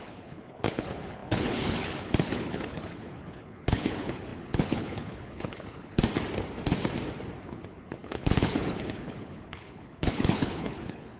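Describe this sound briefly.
Fireworks going off.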